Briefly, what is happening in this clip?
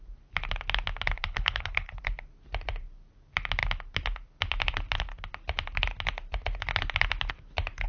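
Typing on a Keychron Q3 aluminium mechanical keyboard with lubed and filmed Akko CS Crystal linear switches and PBT cherry-profile keycaps.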